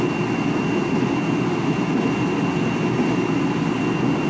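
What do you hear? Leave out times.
Train running at speed, heard from inside the carriage: a steady rumble of wheels on track.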